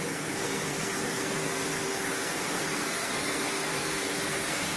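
Motor-driven air blower of a puffed-rice (muri) roasting machine running steadily, blowing puffed rice out by air pressure: an even rush of air with a steady hum that drops out near the end.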